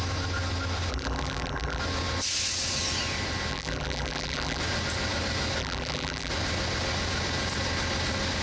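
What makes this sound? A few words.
diesel locomotive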